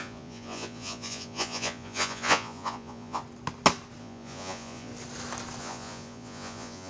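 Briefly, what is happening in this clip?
Plastic cassette tapes and their cases handled by hand: scattered clicks and rattles.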